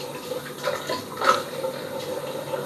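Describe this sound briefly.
Water running steadily from a tap into a sink.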